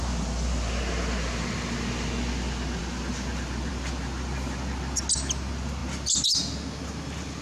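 Baby macaque giving short high-pitched squeaks, once about five seconds in and twice more a second later, over a steady low rumble.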